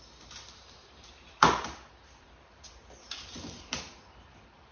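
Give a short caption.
Large cardboard bicycle shipping box being handled and opened by hand.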